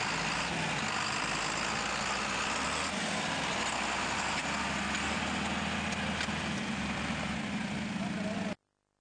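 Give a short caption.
Large farm-tractor diesel engines running steadily under load during a tractor pull.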